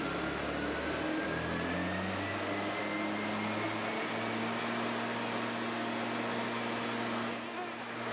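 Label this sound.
leaf blower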